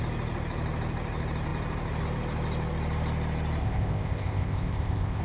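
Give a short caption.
Peterbilt long-hood semi truck's Detroit Diesel engine idling steadily.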